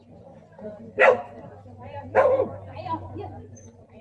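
A dog barking twice, loud and sharp, with a softer third bark shortly after.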